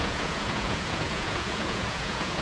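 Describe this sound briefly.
Rain falling steadily: an even hiss that holds at one level throughout, with no single drops or other sounds standing out.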